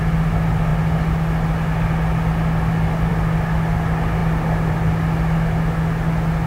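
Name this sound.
traffic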